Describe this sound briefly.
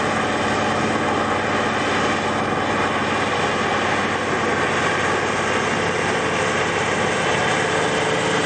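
ACO 600 tractor's twin-turbo V12 diesel running steadily under load while pulling a cultivator.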